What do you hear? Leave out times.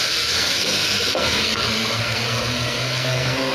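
Chopped onion and garlic sizzling in melted butter in a saucepan, the sizzle slowly dying down as wheat flour is tipped in on top of the fat. A wooden spoon clicks against the pan a few times.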